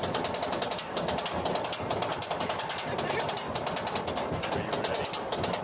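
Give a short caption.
Roller coaster chain lift: a steady, rapid clatter of the lift chain and anti-rollback ratchet as the train climbs the lift hill, with riders' voices and a few shouts over it.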